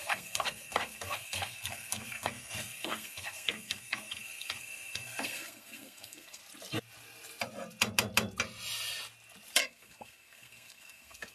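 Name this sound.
fork on pan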